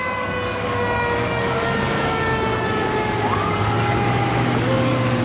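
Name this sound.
fire engine siren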